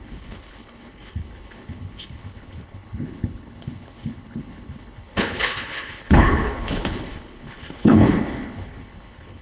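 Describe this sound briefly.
Heavy atlas stones thudding onto a wooden platform and onto the floor, each impact loud and echoing in a large metal-clad shed.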